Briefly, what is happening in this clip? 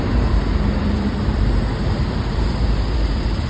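Outdoor city ambience: a steady, deep rumble of street traffic.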